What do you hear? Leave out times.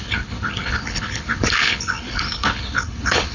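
Husk being cut and torn off a dry whole coconut with a knife: several sharp knocks as the blade strikes and levers into the shell, with short tearing, rasping noises of the fibres ripping away in between.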